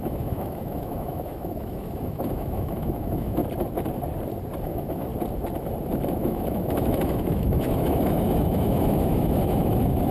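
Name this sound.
motorcycle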